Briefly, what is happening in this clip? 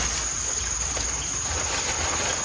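Steady high-pitched insect chorus over a low outdoor rumble.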